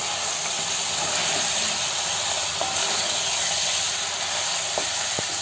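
Chicken pieces frying in hot oil in a steel pot, a steady loud sizzle, stirred with a wooden spatula that gives a few light scrapes near the end.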